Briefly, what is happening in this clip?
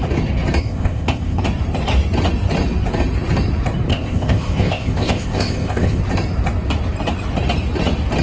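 Freight train of open-top hopper cars rolling past: a steady rumble of steel wheels on the rails, with clicking as the wheels pass over the track joints.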